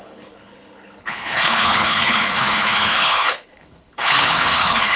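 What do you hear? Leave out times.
Cordless drill boring into the wooden mirror frame in two runs.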